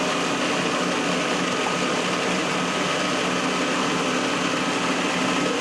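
Food processor motor running steadily, pureeing strawberry jam.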